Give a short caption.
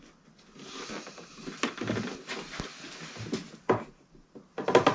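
Pallet-wood boards of a door frame being handled and fitted together on a workbench: irregular wooden knocks and sliding scrapes.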